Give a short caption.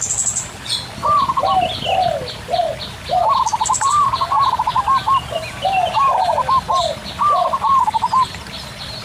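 Zebra doves and spotted doves cooing back and forth in short repeated phrases. Behind them run a fast, high-pitched pulsing trill, occasional short high chirps, and a faint murmur of running water.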